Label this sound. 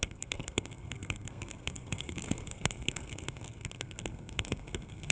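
hands rubbing clay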